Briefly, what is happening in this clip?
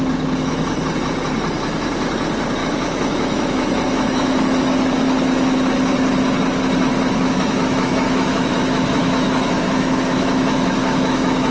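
Sinotruk Howo Max tractor head's diesel engine idling steadily, heard from inside the cab.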